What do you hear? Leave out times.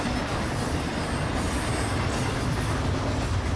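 Intermodal freight train's double-stack container cars and trailer-carrying flatcars rolling past: a steady rumble of steel wheels on rail with scattered clicking as the wheels cross rail joints.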